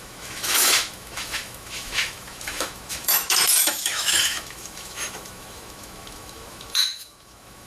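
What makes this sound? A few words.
utensils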